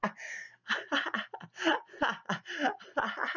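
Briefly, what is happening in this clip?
Dead silence.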